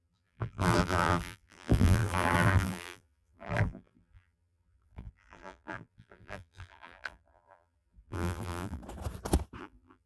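Scraping and rustling from hands handling a partly dismantled small four-stroke engine, in several rough bursts of a second or so. The loudest comes about two seconds in, with faint ticks in between.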